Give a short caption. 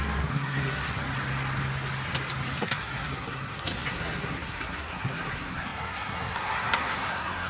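Road traffic going past: car engines and tyre noise.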